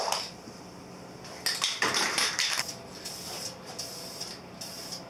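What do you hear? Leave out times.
Aerosol spray-paint can hissing as blue paint is sprayed in light coats.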